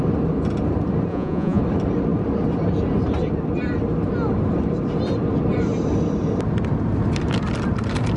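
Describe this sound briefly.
Steady, loud cabin noise of an Airbus A320-family airliner in flight.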